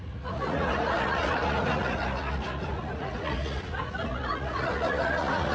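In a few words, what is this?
laughter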